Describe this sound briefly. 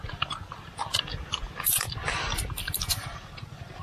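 People chewing and biting roasted frogs, with many irregular sharp clicks and crunches as the small bodies are bitten and pulled apart by hand, over a low steady rumble.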